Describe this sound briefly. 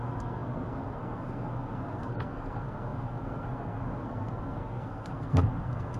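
Steady road and tyre noise of a car driving on a rain-wet highway, heard from inside the cabin.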